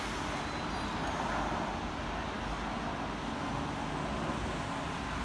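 Steady rumble of a Sydney Trains double-deck electric train drawing in along the track, blended with road traffic noise.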